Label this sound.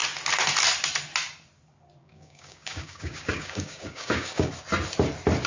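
pastry cutting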